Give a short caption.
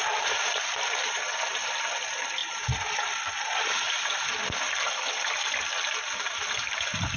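Fish pieces deep-frying in hot oil in an aluminium pot: a steady sizzle, with a few dull knocks.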